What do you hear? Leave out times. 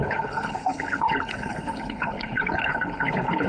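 Underwater sound of scuba breathing through a regulator: exhaled bubbles gurgling and bubbling.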